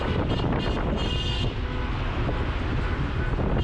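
Wind buffeting the microphone over the rumble of road and traffic from a moving car. Car horns honk briefly at the start, again about a second in, and once more near the end.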